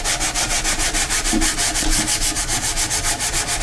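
Fine-grit sandpaper rubbed by hand over a painted surface, a faint, steady scratching of quick, even back-and-forth strokes. It is a light sanding to remove oily residue that makes retarder medium clump and go on unevenly.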